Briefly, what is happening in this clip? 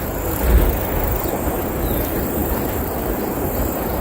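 Tall silver grass rustling in the wind on both sides of the path, over a steady high hiss.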